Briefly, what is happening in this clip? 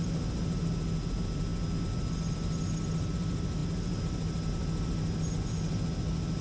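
Helicopter in flight heard from inside the cabin: a steady rotor and engine drone with a strong low hum and thin, steady whining tones above it.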